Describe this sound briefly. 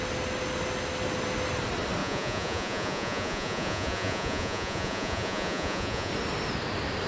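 RC model airplane's motor and propeller at high throttle, heard close up from a camera on the fuselage through heavy wind rush, over a take-off run, climb and turns.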